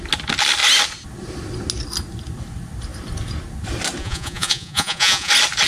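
Cordless power driver spinning small 10 mm bolts out of a steel bracket on an adjustable upper control arm, in short bursts about half a second in and again near the end, with light clicks and clinks of metal parts in between.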